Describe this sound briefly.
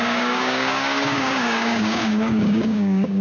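Peugeot 106 rally car's engine revving hard, its pitch climbing and dropping again and again as it accelerates and lifts between the slalom cones, with tyre squeal at times.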